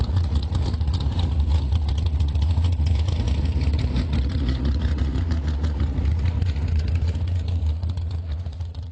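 Engine of a drag-built Chevrolet S-10 Blazer on slicks, idling with a pulsing exhaust at close range as it rolls slowly past, fading as it drives away near the end.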